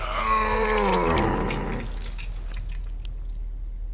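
A drawn-out, animal-like groan lasting about two seconds, sliding steadily down in pitch and fading out.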